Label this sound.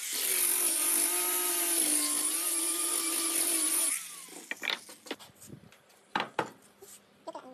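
power tools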